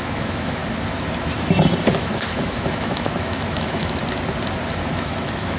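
Electric fan motor rotor being handled and wiped during cleaning: a few knocks and one sharp click about two seconds in, then faint light ticks, over a steady background hiss.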